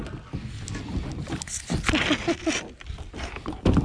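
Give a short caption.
Kayak paddling: paddle blades dipping and splashing in the water, with irregular knocks and clunks.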